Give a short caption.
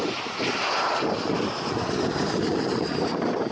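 Jet engines of a Boeing 767-300 freighter taxiing: a steady high whine over a broad rumble.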